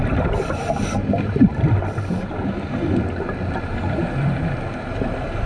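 Underwater sound through a camera housing: scuba divers' regulator exhaust bubbles gurgling over a steady low rumble, with two short hissing bursts of exhaled bubbles, one about half a second in and one about two seconds in.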